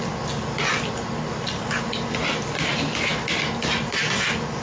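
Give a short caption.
Eating sounds: irregular clicks and scrapes of a spoon and fingers on steel plates, with chewing mouth sounds, over a low steady hum.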